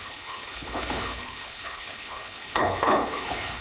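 Spice paste sizzling in oil in a non-stick kadai while a spatula stirs and scrapes it; about two and a half seconds in, fried potato and cauliflower pieces are tipped into the pan with a sudden, louder burst of sizzling.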